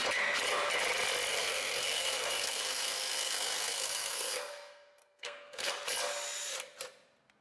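Cordless impact driver running a thread chaser down rusted exhaust flange studs to clean up their threads. One long run of about five seconds, then a few short bursts about a second later.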